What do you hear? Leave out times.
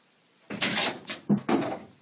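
A cat leaping against a closet door.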